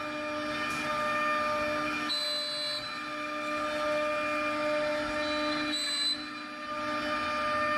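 CNC router spindle whining steadily at one pitch as a 12 mm ball-nose bit carves a relief into pine, over a rough cutting noise. The sound dips briefly twice, a little past two seconds and about six seconds in.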